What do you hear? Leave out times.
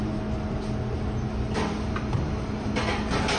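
Bakery kitchen ambience: a steady machine hum, broken now and then by single knocks.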